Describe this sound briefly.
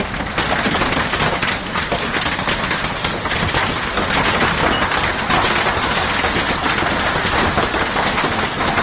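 Heavy hail pelting down.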